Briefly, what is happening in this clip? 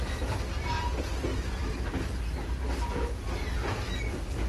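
Passenger coach rolling along behind a steam locomotive, heard through an open window: a steady, loud rumble of steel wheels on the rails with occasional clacks as the wheels cross rail joints.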